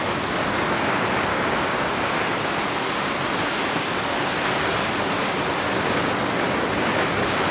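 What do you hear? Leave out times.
Mediterranean Sea surf washing onto a sandy shore.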